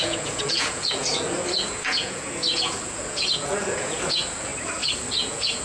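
Small birds chirping outdoors, short high notes sliding downward, a few each second, over a faint murmur, with a sharp click about one and a half seconds in.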